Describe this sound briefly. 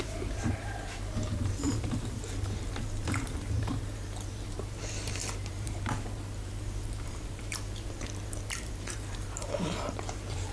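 A person chewing and biting food close to the microphone, with short wet mouth clicks scattered throughout, over a steady low hum.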